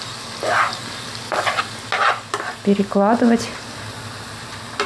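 A wooden spatula scrapes and knocks against a nonstick frying pan while fried baby octopus is shovelled out onto a plate, over a light sizzle from the hot food. The scrapes come in short spells, and a brief voice-like hum sounds about three seconds in.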